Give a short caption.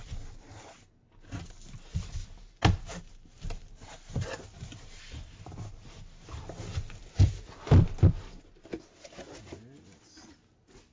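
Cardboard trading-card boxes being handled and opened by hand: rubbing, scraping and thunks.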